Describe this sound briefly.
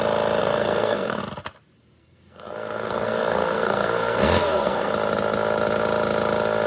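Homelite Super XL Auto two-stroke chainsaw idling.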